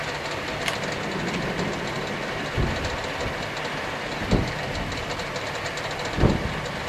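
Steady rushing wind noise on the microphone, with three low buffets from gusts in the second half.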